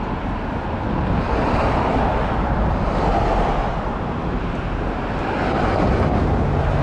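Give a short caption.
Street traffic.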